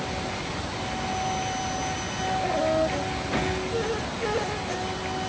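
Steady rushing of a muddy, rain-swollen river in flood.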